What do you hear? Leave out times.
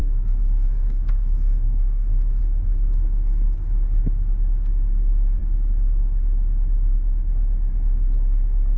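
Steady low rumble of road and engine noise inside a Ford pickup's cabin as it drives slowly, with a faint engine tone that drifts gently in pitch.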